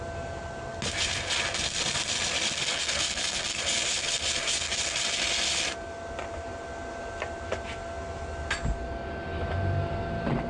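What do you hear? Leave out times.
Arc welding.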